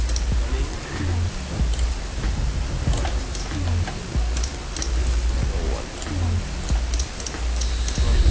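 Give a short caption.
Scattered clicks of a computer mouse and keyboard, irregular and light, over a low steady hum.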